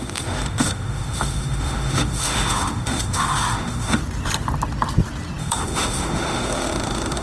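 Plastic wiring-harness clips and wires being worked loose by hand in an engine bay: scattered small clicks and scrapes, with one sharp click near the end. Under them is a steady low rumble, and near the end a faint steady hum of several tones joins in.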